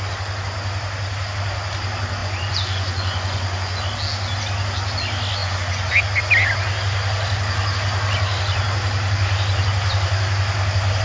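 Low, steady drone of a diesel locomotive approaching from a distance, slowly growing louder as it nears. A few short bird chirps come through in the middle.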